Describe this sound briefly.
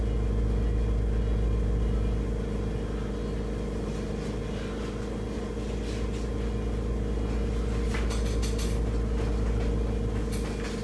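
Small gas burner flame burning steadily against a fire-retardant-treated pine board during a flame test.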